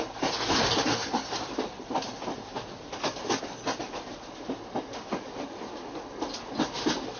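Passenger train heard from aboard while it runs: the wheels clatter irregularly over the rail joints and the carriage rattles, with a brief rush of noise about a second in.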